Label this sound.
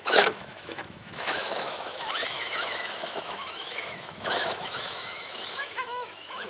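RC truck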